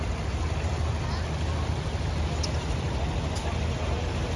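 Vintage Oliver tractor engines running at low speed as the tractors drive slowly past, a steady low rumble.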